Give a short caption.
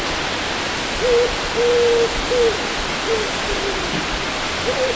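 Owl hooting in short runs of calls, again and again, over a steady wind noise.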